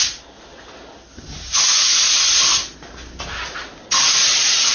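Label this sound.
spray gun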